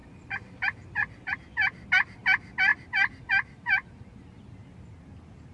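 A series of about a dozen turkey yelps, evenly spaced at about three a second, building in loudness and then breaking off about three and a half seconds in.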